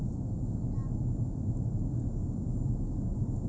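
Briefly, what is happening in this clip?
Steady low rumble of a jet airliner's cabin in descent: engine and airflow noise heard from a window seat, with a thin high whine above it.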